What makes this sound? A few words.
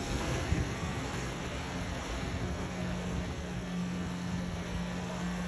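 ocean waves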